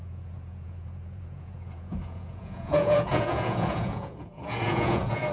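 Toyota Tundra pickup engine running low as the truck crawls down a rock ledge, then two loud rough scraping bursts, each over a second long, about two and a half and four and a half seconds in: the truck dragging on the rock as it drops off the ledge. Cuts off suddenly at the end.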